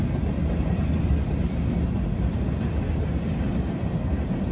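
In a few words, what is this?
freight train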